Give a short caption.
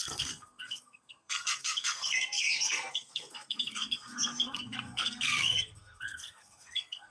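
A mixed aviary flock of mynas, starlings and other small caged birds calling over one another: fast chattering runs, high whistled notes and squawks, with short lulls.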